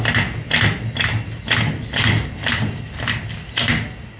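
A Jacobs R-755 radial engine cylinder being rocked back and forth as it is worked off its piston and hold-down studs, giving a regular series of metal clunks, about two a second. It is a stiff one to get off.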